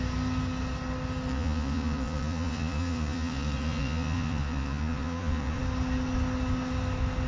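A steady, even-pitched mechanical hum with a low rumble beneath it, holding the same pitch throughout.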